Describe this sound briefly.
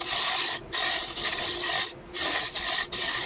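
A scraper cutting the inside of an ashe juniper vase spinning on a wood lathe: a steady hiss of wood being shaved, broken by several short gaps, over a steady motor hum.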